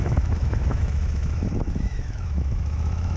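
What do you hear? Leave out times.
Wind buffeting a helmet-mounted camera's microphone while an adventure motorcycle rides a dirt two-track, with the engine and the tyres on loose dirt underneath and scattered knocks from bumps.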